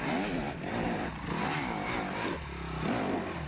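Honda enduro motorcycle engine revving up and down about twice a second as it claws up a steep, loose climb, then settling to a lower, steadier run near the end as the bike pulls up.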